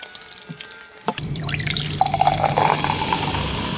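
A few light clicks of a spoon on a plate, then, about one and a half seconds in, Thums Up cola is poured from a plastic bottle into a glass mug. The pour gurgles and fizzes steadily as the glass fills.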